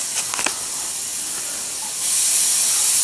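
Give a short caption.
A homemade model slide-valve engine hissing as its supply is turned on, with a few clicks and knocks as it is turned over a tight spot.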